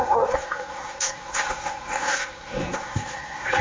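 A dog's faint short cry right at the start, followed by a few scattered light clicks.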